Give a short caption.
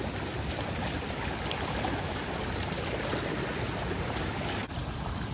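Steady rush of fast, high water pouring over a dam spillway and running over rocks; the rush changes abruptly in tone a few times.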